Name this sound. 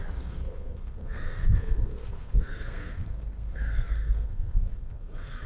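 bird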